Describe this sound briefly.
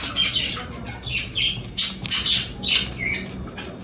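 Guinea pig biting and chewing a fresh green bean: a quick, irregular run of short, crisp crunches.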